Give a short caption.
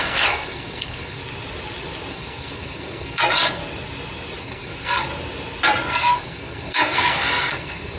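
Venison burgers sizzling steadily on a Blackstone flat-top griddle. Sharp clinks and scrapes of a metal utensil on the steel griddle come in clusters.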